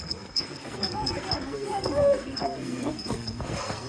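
Footsteps on a dirt forest trail, with faint voices of walkers ahead in the middle of the stretch and a thin, high chirping repeated again and again.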